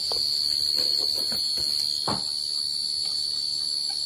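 Crickets trilling in a steady, unbroken high-pitched drone, with a few faint rustles among the leaves, the clearest about two seconds in.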